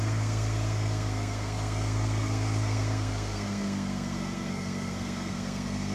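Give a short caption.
Car engine idling, heard from inside the cabin, between quick throttle blips that each rise and fall back to idle.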